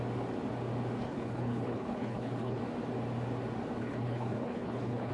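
Steady low hum over an even hiss, the hum dropping out briefly about once a second.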